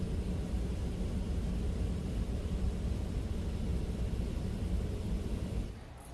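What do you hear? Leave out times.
Airliner cabin noise.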